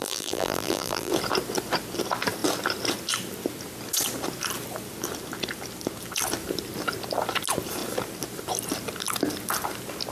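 Crispy fried chicken wings in lemon pepper butter sauce being bitten and chewed: irregular crunchy bites of the fried skin with wet chewing between them, the sharpest crunch about four seconds in.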